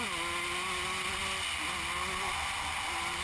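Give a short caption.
KTM 105 two-stroke dirt bike engine revving hard and shifting through the gears, its pitch climbing and dropping again and again as the throttle opens and closes. A steady rush of wind noise runs under it.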